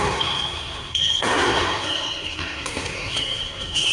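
Badminton rackets striking the shuttlecock several times in a doubles rally, with sharp hits ringing briefly in the hall. Short high squeaks run between the hits.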